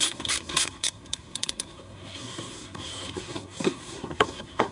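Hands working parts and wiring around a car battery terminal: a run of quick irregular clicks and rattles, then a softer rustle and a few scattered knocks.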